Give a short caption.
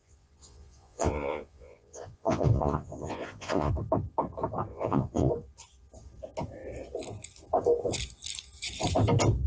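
Blind rivets being set with a rivet tool into a metal bracket on a steel roll cage.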